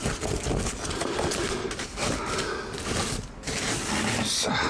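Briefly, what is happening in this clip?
White plastic wrapping crinkling and rustling as a cardboard product box is pulled out of it by hand.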